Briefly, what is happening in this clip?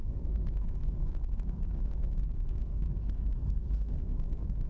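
Car driving, heard from inside the cabin: a steady low rumble of engine and road noise.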